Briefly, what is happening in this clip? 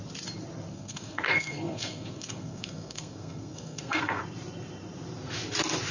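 A small kitchen knife slicing a green chilli held in the hand.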